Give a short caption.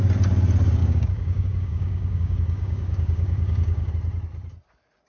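Honda Talon 1000R side-by-side's parallel-twin engine running under load on a dirt trail, heard from the driver's seat, its pitch rising and falling with the throttle.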